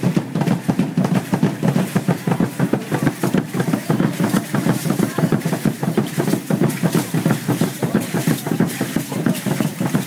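Aztec dance drum beating a fast, steady rhythm, with the dancers' ankle rattles shaking and their feet stamping in time.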